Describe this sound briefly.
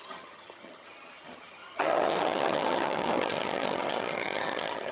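Brown bear handling a wooden plank: a few light knocks.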